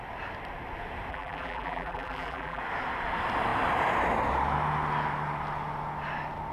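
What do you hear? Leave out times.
A car overtakes the bicycle.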